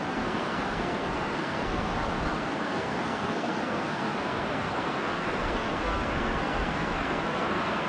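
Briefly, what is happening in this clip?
Strong wind buffeting the microphone: a steady rushing noise with an uneven, rumbling low end.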